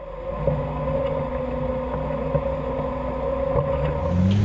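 Off-road Jeep's engine running steadily at crawling pace, heard from a camera mounted low beside the front tire, with a few light knocks from the trail. About four seconds in, the engine note rises and falls as it revs.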